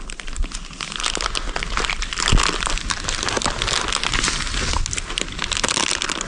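Plastic sheeting under a meal crinkling and rustling as people reach across it and handle food and dishes, with a single sharp knock about two seconds in.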